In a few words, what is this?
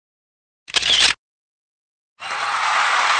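camera shutter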